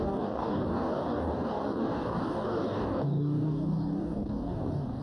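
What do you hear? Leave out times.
Steady city street traffic noise.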